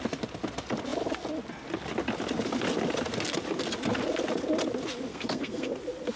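Racing pigeons cooing in the loft, with repeated sharp knocks and clatter from a wooden crate being handled; the loudest knock comes near the end.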